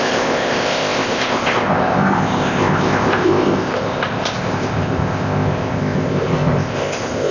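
A mountain bike rolling along a packed-dirt trail: a steady rush of tyre noise and wind on the microphone, with a low hum that wavers in pitch and a couple of sharp ticks about halfway through.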